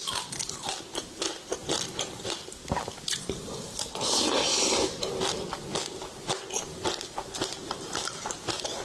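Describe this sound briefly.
Close-miked chewing and crunching of passion fruit seeds: a dense, fast crackle of small crunches throughout.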